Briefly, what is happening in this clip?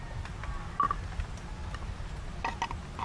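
Chef's knife dicing a tomato on a wooden cutting board: a dozen or so irregular sharp taps of the blade striking the board.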